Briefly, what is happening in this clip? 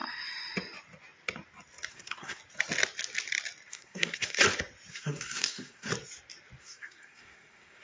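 Unpacking a cardboard printer box: plastic wrap crinkling, packing tape being cut and torn, and scattered small clicks.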